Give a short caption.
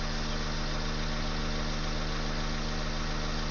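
A vehicle engine idling steadily.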